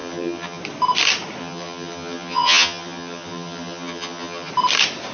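A camera beeping as it locks focus, each beep followed at once by the shutter firing; three shots about two seconds apart.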